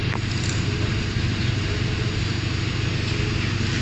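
Car engine idling steadily, with a couple of sharp clicks near the start.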